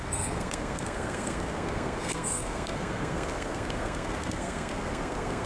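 Wood campfire crackling, with a sharp pop every second or so over a steady hiss, and a few short, faint high squeaks.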